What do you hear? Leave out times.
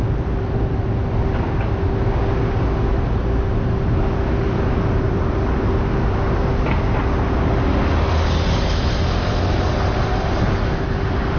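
Car driving in city traffic.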